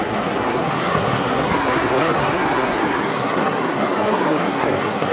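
Ocean surf washing around and over a rock shelf: a steady rushing wash of broken waves.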